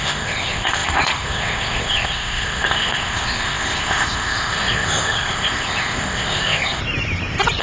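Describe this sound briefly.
Silkie chickens clucking softly now and then.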